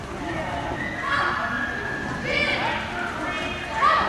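A person calling out in short high-pitched shouts, once about a second in and again at about two and a half seconds.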